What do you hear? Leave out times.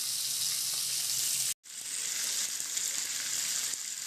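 Whole tilapia shallow-frying in hot oil, sizzling steadily with a bright hiss.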